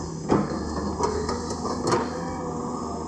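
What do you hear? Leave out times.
Caterpillar hydraulic excavator's diesel engine running steadily under load while the bucket digs through stony soil. Several sharp clunks and knocks of the bucket and rock come through.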